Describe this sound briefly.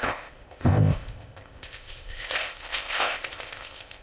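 Foil wrappers of Panini Totally Certified football card packs crinkling and tearing as the packs are handled and ripped open, in a series of short rustles.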